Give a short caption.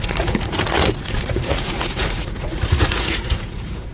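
Plastic shrink wrap crinkling and tearing as it is pulled off a cardboard trading-card box.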